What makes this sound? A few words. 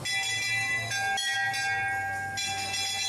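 bell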